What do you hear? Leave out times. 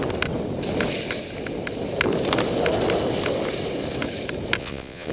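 Skis hissing through snow, rising and falling in level, with wind rushing over the microphone and a scatter of sharp clicks.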